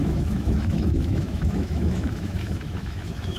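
Thunder rumbling low, loudest about a second in and then fading away, over a faint hiss of rain.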